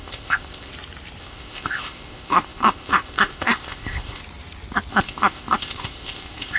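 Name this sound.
duck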